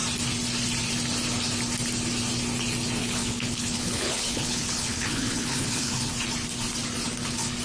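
Young Labrador puppy eating soft mush at weaning, its first solid meals: faint wet smacking and lapping with small scattered clicks, and a brief louder noise about four seconds in. A steady low hum runs underneath.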